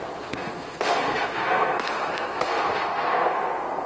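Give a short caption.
Brothers Openfire 33-shot consumer firework cake firing.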